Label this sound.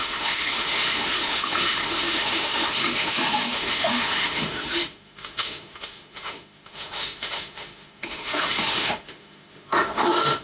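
whisk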